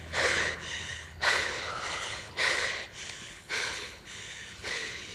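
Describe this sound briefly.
A man and woman breathing heavily during sex.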